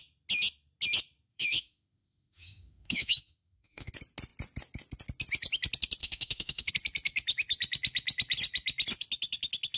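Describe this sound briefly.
Blue masked lovebird calling.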